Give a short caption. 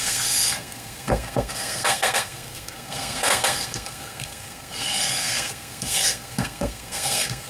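Zig two-way glue stick rubbed across a sheet of paper in several strokes of soft scratchy hiss, with a few light knocks in between.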